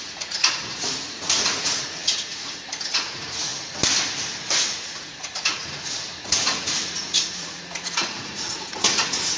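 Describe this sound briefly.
1.5 m automatic welded wire mesh machine running.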